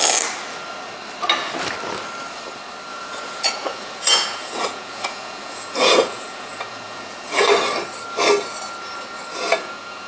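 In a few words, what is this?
welding arc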